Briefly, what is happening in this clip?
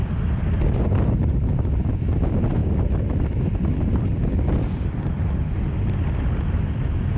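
Steady wind noise on the microphone of a bike-mounted camera on a road bike racing at about 30 mph.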